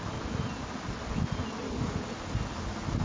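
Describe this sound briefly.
Wind buffeting the microphone in uneven low gusts.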